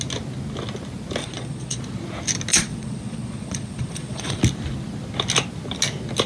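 Plastic magnetic building tiles clicking against each other as a side is snapped onto a cube: a handful of separate clicks, the loudest about two and a half seconds in, with faint handling between.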